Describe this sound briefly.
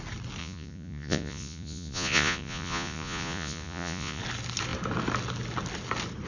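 Gym chalk crushed and crumbled by hand in a tray of chalk powder: dry, grainy crunching and crackling, with irregular sharper crunches as lumps break between the fingers.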